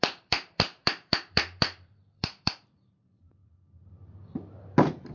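Hammer tapping the metal housing of a car radiator fan motor to close it up: eight quick, sharp, ringing taps about three a second, two more a moment later, and one loud knock near the end.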